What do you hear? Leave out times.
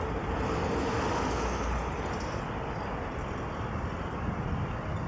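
Steady city street noise, mostly a low hum of road traffic.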